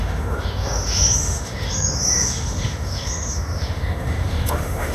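Small birds chirping: a run of short, arched high notes about three a second, stopping about four and a half seconds in, over a steady low rumble.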